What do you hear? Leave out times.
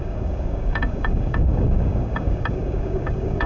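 Wind buffeting the microphone.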